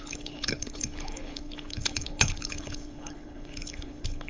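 Close-miked wet eating sounds from a mouthful of sauced fettuccine: sticky chewing, squishes and sharp mouth clicks coming thick and irregular, with a fork working through the noodles on the plate. A steady low hum runs underneath.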